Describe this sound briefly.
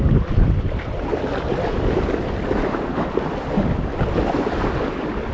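Steady rush of wind on the microphone mixed with sea water around a fishing boat at sea.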